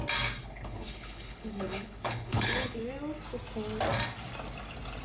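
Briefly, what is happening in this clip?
Tap water running into a stainless steel sink as a nonstick pot is rinsed, with sharp clanks of the pot and a metal mesh sieve against the sink.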